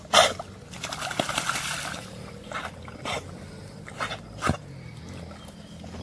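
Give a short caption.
Dogs swimming, with sounds from the dogs themselves.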